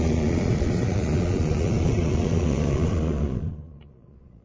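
Hot-air balloon's propane burner firing overhead in one loud blast of about four seconds, starting suddenly and cutting off.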